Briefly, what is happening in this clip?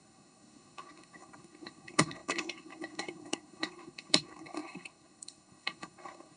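K'NEX plastic rods and connectors clicking and snapping together while being handled, with light rustling of the plastic pieces.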